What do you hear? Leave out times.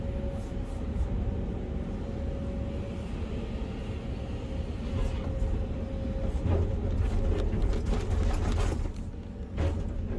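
Volvo EC480EL excavator's diesel engine and hydraulics running steadily through a dump, swing and dig cycle, heard from inside the cab, with a steady whine over the engine drone.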